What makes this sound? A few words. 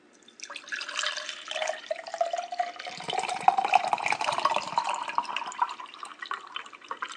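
pouring liquid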